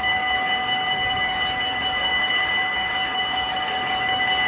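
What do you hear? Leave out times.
Dutch automatic level-crossing warning bells ringing steadily.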